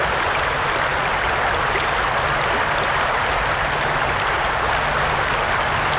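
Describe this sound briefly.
Shallow river water flowing and rippling over rocks in a steady, even rush, with a low rumble underneath.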